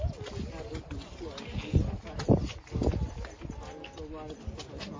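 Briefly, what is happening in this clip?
Indistinct voices of people talking.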